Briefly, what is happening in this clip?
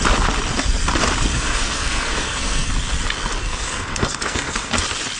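Mountain bike descending rocky dirt singletrack: tyres rolling over gravel and rock, with the bike rattling.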